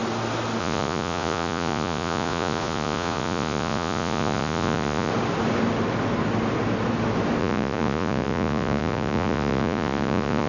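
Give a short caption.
R160 subway train standing in the station with its doors open, its ventilation and on-board equipment giving a steady rushing noise over a low hum.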